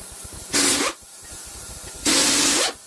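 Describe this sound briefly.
Several short bursts of compressed-air hiss.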